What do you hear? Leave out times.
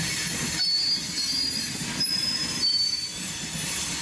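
Freight train rolling past, its steel wheels squealing in thin, high tones that come and go over the steady rumble and rattle of the passing cars.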